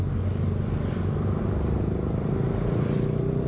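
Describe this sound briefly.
Motorcycle engine running under way, with wind noise on a helmet-mounted camera's microphone.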